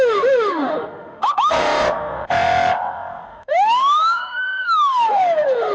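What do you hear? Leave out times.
Russian police siren switching between tones.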